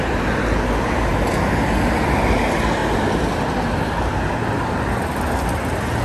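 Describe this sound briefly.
Road traffic noise: a steady low rumble of motor vehicles, swelling and easing as they pass.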